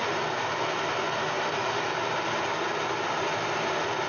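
Blowtorch flame burning with a steady hiss as it heats a stainless steel wire.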